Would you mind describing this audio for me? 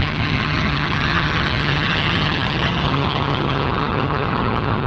Sound effects > Vehicles
ford fiesta
Car, field-recording, Tampere